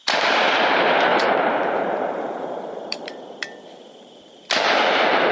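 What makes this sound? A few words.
revolver gunshot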